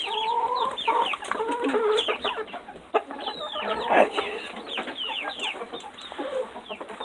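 A flock of chickens, hens and roosters, clucking and calling, with many short overlapping calls and one longer drawn-out call near the start.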